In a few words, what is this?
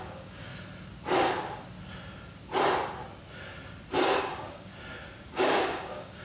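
breathing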